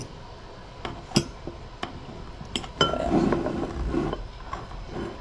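Scattered light clinks and clicks of metal against a glass canning jar as a jar of home-canned pickles is handled and opened, with a short scraping, rustling noise about two and a half seconds in.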